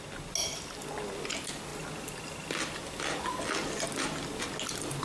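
Metal fork clicking and scraping on a ceramic plate while picking up cucumber-and-tomato salad, with chewing sounds in between. One sharp click comes about half a second in, then a run of lighter, irregular clicks and soft crunches.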